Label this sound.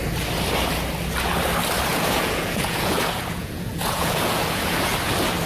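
waves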